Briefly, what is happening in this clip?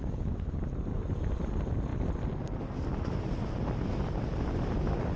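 Wind rushing over a camera microphone mounted on the outside of a moving Ford Focus RS, with the hiss of tyres on a wet road underneath; steady throughout.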